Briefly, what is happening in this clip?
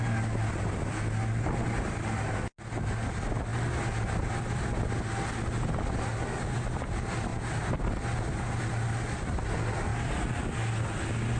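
Triple outboard motors on a Fountain center-console speedboat running at speed, a steady low engine drone under the rush of wind and water.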